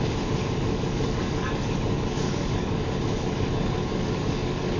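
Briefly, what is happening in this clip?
Interior of a 2012 NABI 416.15 transit bus.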